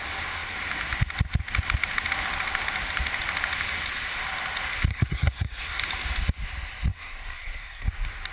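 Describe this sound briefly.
Skis hissing and scraping over packed snow on a downhill run, with wind buffeting the helmet-mounted camera's microphone in low thumps.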